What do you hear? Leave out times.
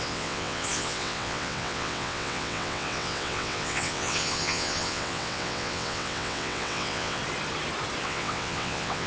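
Forest ambience: a steady hiss of running water under birds chirping.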